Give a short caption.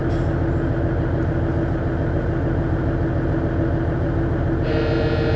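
Diesel engine of a JR East KiHa 110 railcar (DMF14HZA) idling steadily while the railcar stands at a station, heard from inside the cabin as a constant hum.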